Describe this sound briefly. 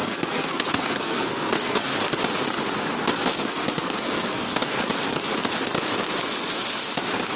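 Fireworks going off in a continuous barrage: a dense, unbroken crackling and popping with no pauses.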